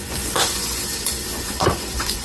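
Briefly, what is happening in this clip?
Pancakes sizzling on an electric griddle as they are flipped with a spatula, with several sharp clicks of the spatula against the griddle.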